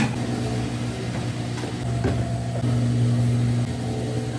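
A wooden wardrobe door clicking shut, followed about two seconds later by one more sharp knock, over a steady low hum in a small room.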